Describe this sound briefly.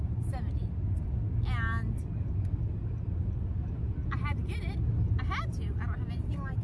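Steady low rumble of car road and engine noise inside the cabin of a moving car, under a woman talking.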